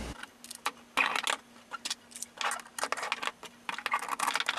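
Irregular light clicks and taps of 3D-printed plastic clock-frame parts being handled, as rods are pushed into the printed front frame and set down on a wooden bench.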